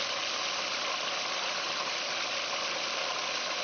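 Food processor motor running steadily, blending thick pumpkin and tofu pie filling.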